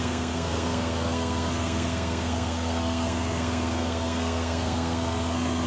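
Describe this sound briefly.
Single-engine light aircraft's piston engine and propeller running steadily in flight: a constant low drone with a steady hum above it, unchanging in pitch or loudness.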